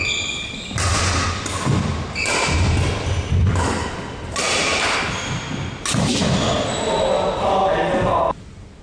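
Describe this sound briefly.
Badminton doubles rally on a wooden court floor: irregular sharp racket strikes on the shuttlecock, mixed with footstep thuds and short high shoe squeaks on the floor.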